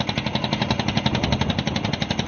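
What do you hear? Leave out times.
Fishing boat's engine running steadily with a rapid, even pulse, heard from on deck.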